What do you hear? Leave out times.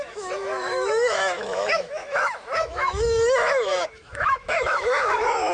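Several dogs barking, yelping and whining over one another, with long wavering whines among the barks.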